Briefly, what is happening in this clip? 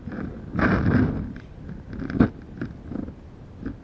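Shallow water sloshing and splashing in a few irregular bursts.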